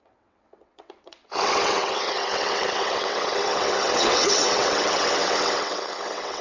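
Vintage Aiwa TPR-450 radio-cassette player switching on about a second in, after a few faint clicks of handling: loud radio static hiss with a steady hum from its speaker while it is tuned between stations.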